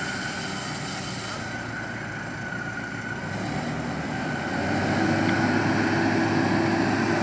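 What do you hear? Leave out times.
Diesel engine of a Merlo rotating telehandler running with a steady whine.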